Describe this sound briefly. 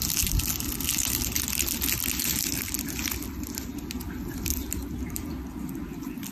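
Crisp baked phyllo pastry crackling and tearing as a piece of spinach and cheese pie is pulled apart by hand.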